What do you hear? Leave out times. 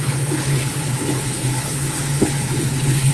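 Spiced chicken pieces sizzling in a frying pan as they are stirred with a silicone spatula, with a few faint knocks of the spatula against the pan. A steady low hum runs underneath.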